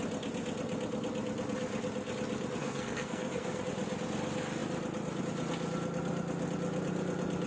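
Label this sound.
tractor engine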